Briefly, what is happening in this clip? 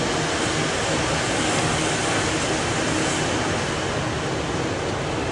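NS ICMm (Koploper) electric multiple unit running along the line, heard from inside the carriage as a steady rumble and rushing noise.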